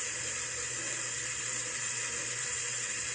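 Steady high hiss that stays even throughout, with no distinct events.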